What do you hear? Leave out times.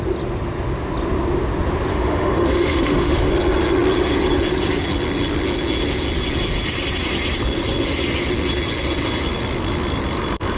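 Steady outdoor background noise with a low rumble and a faint run of high chirps early on.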